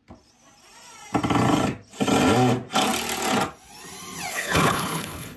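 DeWalt cordless drill driving screws into wood in three short bursts, followed by a softer whir.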